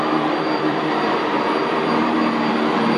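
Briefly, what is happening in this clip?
Sanitaire SC679J commercial upright vacuum cleaner running steadily as it is pushed over carpet, its Vibra-Groomer II brush roll sweeping the pile. The motor gives a steady hum with a thin high whine.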